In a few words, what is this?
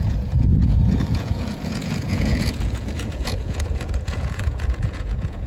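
model train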